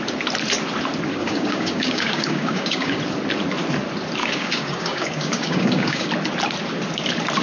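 Small waves lapping at a lake shore: a steady low wash with many little irregular splashes and trickles.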